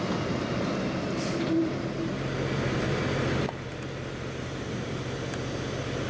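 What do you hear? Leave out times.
Kenworth W990 semi truck's diesel engine running with tyre and road noise as it approaches and passes.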